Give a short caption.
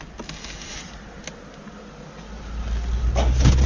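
Polystyrene hive lid and box being worked loose and lifted off a nucleus hive: scattered clicks, knocks and scrapes of foam plastic.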